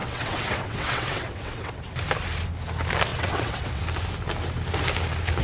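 A heavy fabric cover rustling and swishing in repeated pulls as it is dragged up and off a plastic IBC water tote.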